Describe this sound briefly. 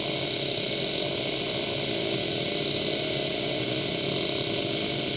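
Seagate ST9145AG two-platter hard drive running the hdmotion seek test: the head actuator seeks continuously, chattering and buzzing over the steady high whine of the spindle.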